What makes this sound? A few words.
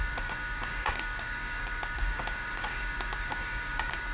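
stylus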